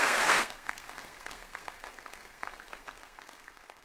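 Audience applauding, loudest in the first half second, then thinning to scattered claps that fade away.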